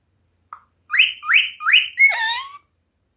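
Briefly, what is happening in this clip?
Pet parrot calling.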